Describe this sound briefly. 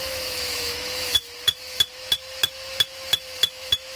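Hand hammer striking a red-hot machete blade on a steel anvil.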